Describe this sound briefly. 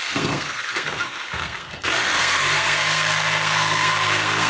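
Corded jigsaw running and cutting through plywood, its motor whine rising and falling as the blade is fed through the cut.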